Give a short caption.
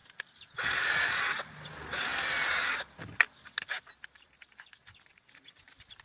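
Cordless drill run in short trigger bursts into wood.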